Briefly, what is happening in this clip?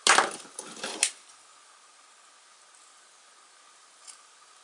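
A thin wooden lath being cut with scissors: sharp cracking snips of splitting wood.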